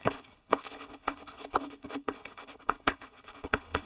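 A quick, irregular series of about a dozen short, sharp clicks and taps.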